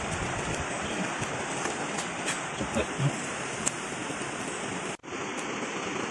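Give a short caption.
Steady rushing noise of flowing water.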